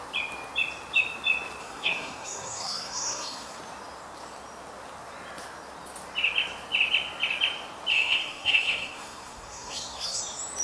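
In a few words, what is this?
songbird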